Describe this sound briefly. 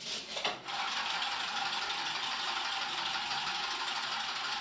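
Cordless power copper-tubing cutter running on copper pipe: two short whirs.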